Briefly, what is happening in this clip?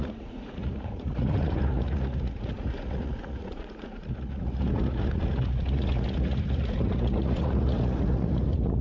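Wind buffeting the camera microphone over the rattle and crunch of a mountain bike's tyres rolling down a rocky dirt trail, with two short quieter spells.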